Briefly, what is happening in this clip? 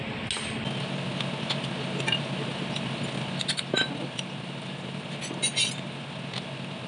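Metal tools clinking and tapping against a bare Kubota tractor diesel engine block, with many short sharp clinks scattered through.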